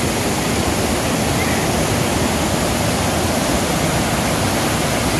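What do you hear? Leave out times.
River rapids rushing over large boulders.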